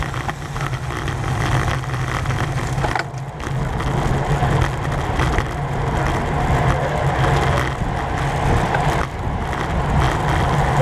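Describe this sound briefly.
Steady rushing noise of a road bicycle being ridden at race speed: wind on the onboard camera's microphone over tyre and road rumble.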